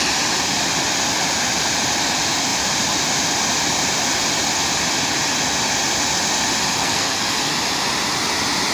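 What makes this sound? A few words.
weir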